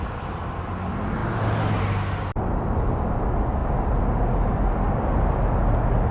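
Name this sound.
traffic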